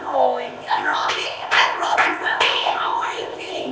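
About four sharp hand claps, roughly two a second, in the middle of excited talking.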